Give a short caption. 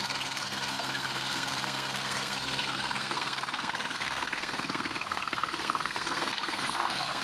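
Helicopter turbine engine and main rotor running steadily with a high whine and hiss while the aircraft sits on the pad.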